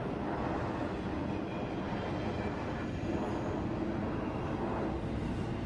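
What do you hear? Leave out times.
Double-stack intermodal freight cars rolling past: a steady rumble and rattle of steel wheels on rail with clickety-clack over the joints.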